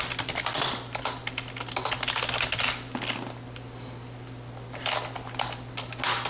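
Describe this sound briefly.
Typing on a computer keyboard.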